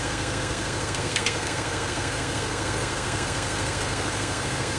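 A steady mechanical hum, like a motor running, at an even level throughout, with two light clicks about one and a half seconds in.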